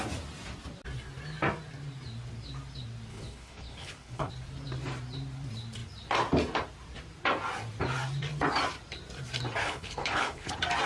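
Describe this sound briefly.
Long metal poker knocking, scraping and clattering against the metal and brick of a wood-fired oven's firebox as the fire is stoked, in irregular knocks with a few louder clanks.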